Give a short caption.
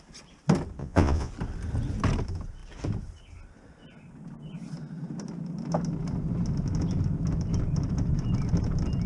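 A few loud clunks, like car doors shutting.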